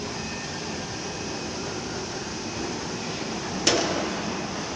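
Steady mechanical hiss and hum of an automatic tool-change CNC wood router running, with one sharp knock about four seconds in.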